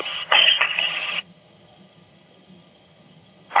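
Telephone-line hiss with a short burst of sound about half a second in, then the line drops to dead silence for about two seconds while the next caller is being connected.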